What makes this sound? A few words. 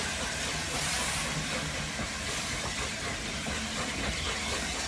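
steam train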